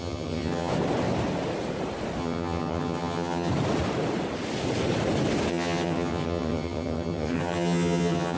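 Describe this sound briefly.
Ocean surf.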